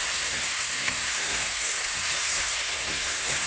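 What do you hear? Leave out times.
Sliced eggplant, onion and bell peppers sizzling as they are stir-fried in a frying pan. A wooden spatula stirs and scrapes them, with a few sharp taps against the pan.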